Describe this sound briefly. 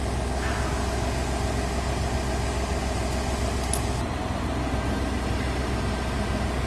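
A crane's engine running steadily as it holds a steel brace on its hook.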